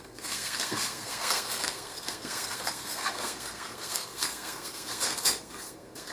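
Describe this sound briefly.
Rustling and handling of packaging as a boxed toy figure is unpacked, with scattered knocks and clicks.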